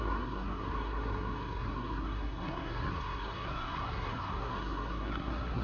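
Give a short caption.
Yamaha motorcycle engine running at riding speed, with wind noise on the handlebar-mounted microphone.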